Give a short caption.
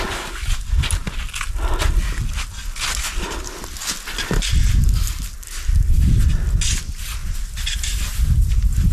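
Footsteps kicking and crunching up steep, wet spring snow in an uneven rhythm, with hard breathing and a heavy low rumble on the microphone.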